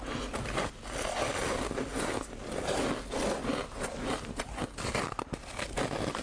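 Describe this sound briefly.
Close-miked crunching of freezer frost being bitten and chewed, a dense run of crisp crackles and crunches, with scraping as hands break off and handle frost chunks in a chest freezer.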